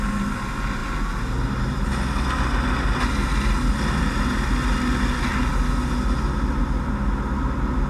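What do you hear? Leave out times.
Fire engine's engine and pump running steadily to supply the deck gun.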